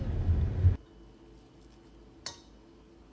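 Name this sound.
bowl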